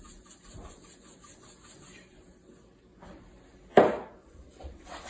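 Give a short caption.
Pepper mill grinding peppercorns.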